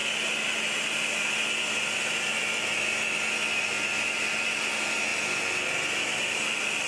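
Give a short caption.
Very-high-pressure washer jet from a Multicleaner 7 cleaning robot spraying, a loud steady hiss with a faint low hum underneath.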